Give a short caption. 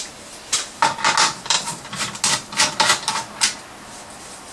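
Irregular clicks, taps and plastic clatter from a Toshiba Satellite Pro A300 laptop being taken apart by hand: a small screwdriver and a plastic pry tool work on the plastic case, and parts are set down.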